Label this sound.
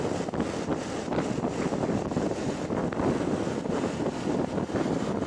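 wind noise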